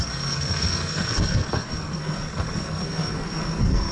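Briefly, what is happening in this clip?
A sailboat's cabin-top winch hauling out the mainsail: a steady high mechanical whine, with two clicks just after it starts, over a low steady engine hum.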